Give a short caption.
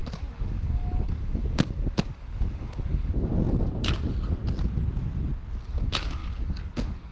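Inline skates on a concrete skatepark floor.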